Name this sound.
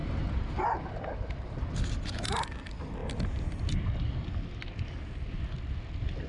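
dog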